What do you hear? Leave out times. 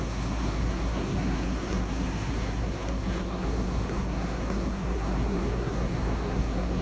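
Laser cutter running during a cut: a steady machine drone from its exhaust and air-assist.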